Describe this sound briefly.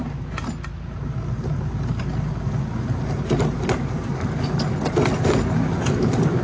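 A 7¼-inch-gauge ride-on miniature train running along the track, a steady rumble from the wheels and running gear with frequent clicks and knocks.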